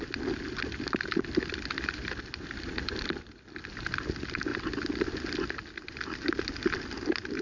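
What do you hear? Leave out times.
Underwater sound heard through a camera held below the surface over a coral reef: a dense, steady crackle of many tiny clicks over a rushing noise. It dips briefly several times.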